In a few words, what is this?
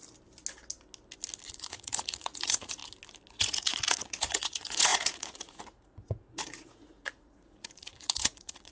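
card pack wrapper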